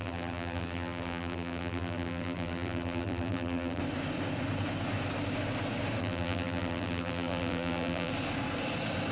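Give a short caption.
Canadian Pacific freight train of grain hopper cars rolling past: steel wheels running on the rails over the steady drone of diesel locomotive engines.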